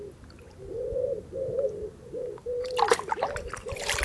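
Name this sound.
water splashing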